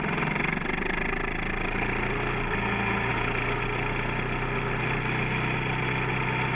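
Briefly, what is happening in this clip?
Motor vehicle engine running at a steady cruising speed on the road.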